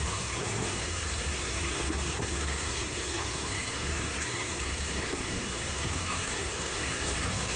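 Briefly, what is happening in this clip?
Chicken pieces and sliced mushrooms sizzling in a non-stick frying pan while being stirred with a wooden spatula. A few sharp knocks stand out.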